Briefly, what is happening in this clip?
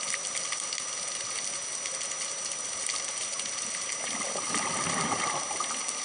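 Scuba diver's regulator breathing heard underwater.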